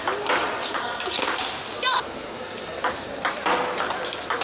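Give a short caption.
Table tennis rallies: a celluloid ball clicking back and forth off the bats and table, with audience applause and cheering between points and a few short shouts.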